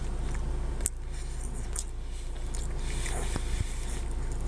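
A person chewing a mouthful of cinnamon roll, with a few small mouth clicks, over a steady low hum inside a car.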